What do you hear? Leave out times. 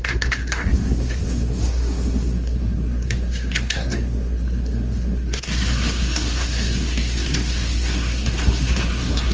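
OO gauge model tank locomotive running along the track with a goods van.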